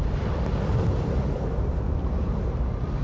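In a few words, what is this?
ocean waves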